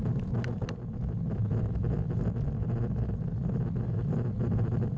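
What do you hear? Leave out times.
Steady low wind buffeting and tyre rumble on a bicycle-mounted action camera as the road bike rolls over asphalt.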